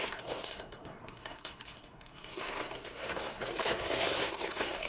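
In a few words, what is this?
paper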